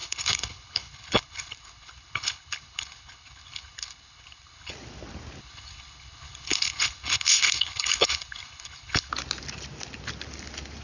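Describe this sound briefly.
A plastic piping bag full of slime being peeled and torn open by hand.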